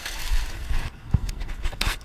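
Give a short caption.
A landed tailor slapping and flapping on wooden jetty decking.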